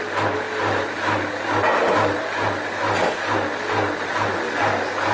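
Bosch front-loading washing machine on a rinse cycle, the drum turning with wet laundry and water sloshing. A low hum pulses about three times a second, with a louder surge of sloshing about two seconds in.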